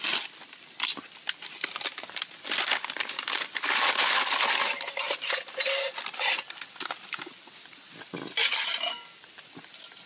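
A foil-laminate MRE pouch of dehydrated granola being torn open and handled: a run of sharp crinkles and crackles, busiest about halfway through and dying away near the end.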